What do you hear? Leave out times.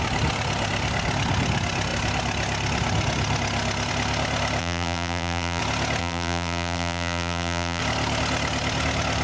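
Model T Ford four-cylinder engine on a homemade tractor running steadily under load, pulling a walking plow through the soil.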